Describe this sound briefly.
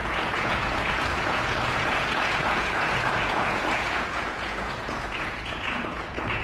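Audience applauding.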